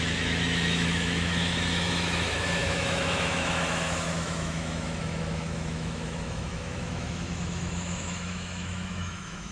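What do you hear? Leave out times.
Heavy truck engine running steadily as it tows a building on a house-moving trailer, with tyre and road noise.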